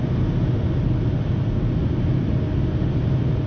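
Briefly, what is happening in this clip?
Ferrari GTC4Lusso's V12 engine together with wind and road noise, heard inside the cabin at close to its top speed of about 335 km/h: a loud, steady, deep rushing drone.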